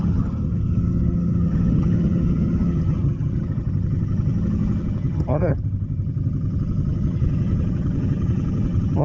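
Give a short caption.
ATV (quad bike) engine under way on a dirt track.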